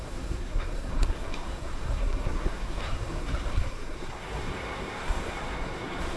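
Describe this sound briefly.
Steady wind rumble on the microphone aboard a sailing yacht under way, with the rush of water past the hull.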